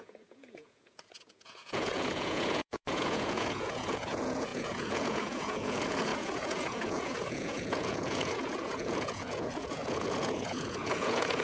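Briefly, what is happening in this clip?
Mountain bike rolling fast down a gravel track, heard from a helmet camera: knobby tyres crunching over loose stones and the bike rattling.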